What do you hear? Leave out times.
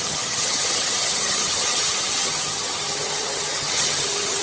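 Stand-mounted electric diamond core drill with a water-fed core bit boring through a wall: a steady motor whine that wavers slightly under load, over a continuous grinding hiss.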